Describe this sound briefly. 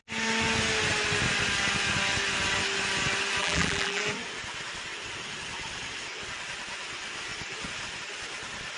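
Electric angle grinder fitted with a sanding disc, sanding the wooden body of a hand plane.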